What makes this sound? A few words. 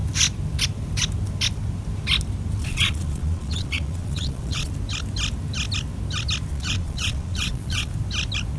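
bird chicks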